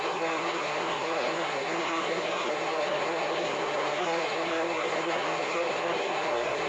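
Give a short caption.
Metal lathe running under power with the lead screw engaged, taking a threading pass on a rifle barrel's muzzle at 28 threads per inch: a steady machine hum with a couple of steady tones.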